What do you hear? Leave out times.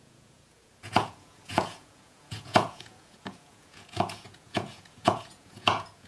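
Kitchen knife chopping bell peppers on a wooden cutting board. A few scattered strokes come first.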